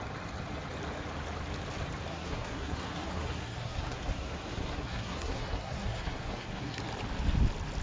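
Steady rush of moving river water and wind. A loud low thump comes about seven seconds in, with a few smaller bumps after it.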